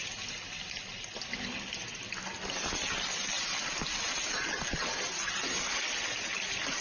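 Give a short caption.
Chicken pieces sizzling in hot cooking oil in a steel karahi as they fry, a steady loud hiss.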